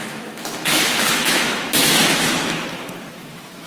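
Two sharp impacts about a second apart, each echoing and dying away in the large hall.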